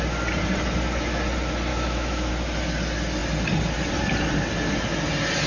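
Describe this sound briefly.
Car driving steadily on a wet road.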